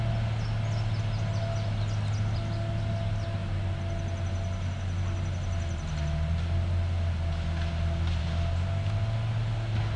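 Cat 573C feller buncher's diesel engine running steadily under load; its note drops about six seconds in and comes back up near the end, with a faint steady whine coming and going above it. Birds chirp faintly in the first few seconds.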